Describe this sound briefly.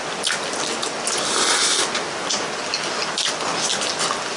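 Biting into and chewing crispy fried chicken drumsticks and crispy pata (deep-fried pork knuckle), with scattered sharp crunches, close to the microphone.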